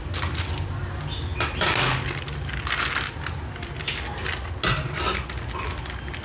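Thin plastic bag of slime crinkling as it is handled, with a few sharp knocks and metallic clinks of scissors on a wooden tabletop; the loudest knock comes about one and a half seconds in.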